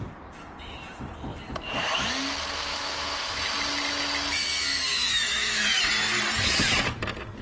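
Power miter saw cutting a length of white baseboard. After a few light handling knocks, the saw starts abruptly about one and a half seconds in and runs with a steady motor whine through the cut. It stops suddenly about six and a half seconds in, loudest just before it stops.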